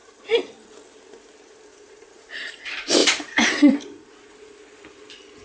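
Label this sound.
frying pan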